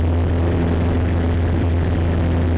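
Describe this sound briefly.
Cessna 172's piston engine and propeller running at high power for a touch-and-go takeoff, a loud, steady drone heard inside the cockpit as the plane rolls down the runway and lifts off.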